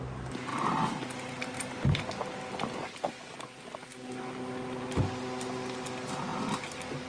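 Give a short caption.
Light clicking of a socket wrench on a long extension over a steady low hum.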